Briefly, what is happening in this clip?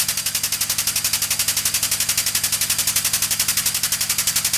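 Air-over-hydraulic 12-ton jack's air pump chattering rapidly and evenly as it pumps the ram out, swinging the tubing bender's die around.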